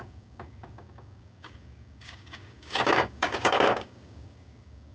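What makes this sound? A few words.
sockets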